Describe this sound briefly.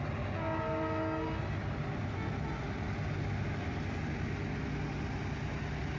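Diesel locomotive engine running and throttling up as the train gets moving.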